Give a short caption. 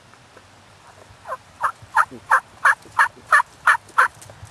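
Turkey calling in loud, short notes that each drop in pitch: a few scattered notes.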